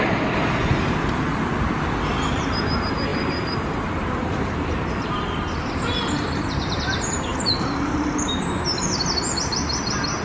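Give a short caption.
Small birds chirping in short, high, repeated phrases over a steady low background rumble.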